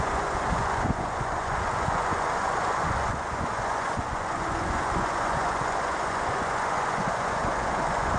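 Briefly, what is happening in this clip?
Electric warning bell of an AŽD 71 level-crossing signal ringing continuously and steadily while the crossing is closed, with an uneven low rumble underneath.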